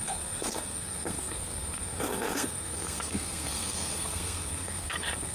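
Insects trilling in a steady, high continuous drone. Over it come a few small clicks of a fork against a metal cup and a short scrape or slurp about two seconds in, from eating stew out of the cup.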